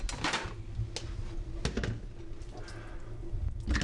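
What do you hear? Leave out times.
Kitchen handling at the sink: scattered clinks and knocks of dishes and utensils as mackerel bones are put into a plastic colander, over a steady low hum.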